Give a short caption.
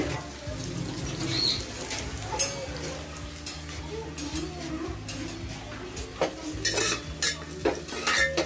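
A long metal ladle stirring and scraping in a steel pressure cooker of onions, spices and cashews frying in ghee, with repeated clinks against the pot.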